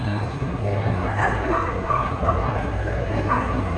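A dog barking in short, high yips, several times from about a second in, the way an agility dog barks while running a course.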